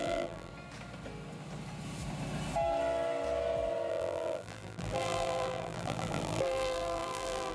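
Diesel locomotive multi-chime air horns sounding a short blast and then three long blasts, the last falling slightly in pitch, over the low rumble of the passing locomotives.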